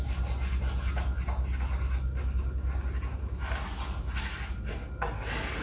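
Fingertips rubbing and pressing a rub-on decor transfer down onto a grooved, distressed wooden board, smoothing out air bubbles. Soft, irregular scratchy strokes that come in quicker clusters near the end, over a low steady hum.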